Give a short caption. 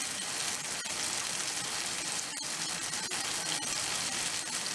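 Chicken breasts sizzling steadily in hot oil in a nonstick frying pan.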